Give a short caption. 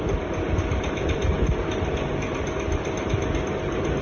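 Steady hum of an electric fan running.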